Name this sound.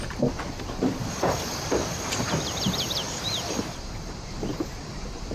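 door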